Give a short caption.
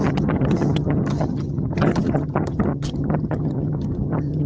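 Footsteps on an asphalt path, heard as a string of irregular clicks, over a steady low rumble on the microphone.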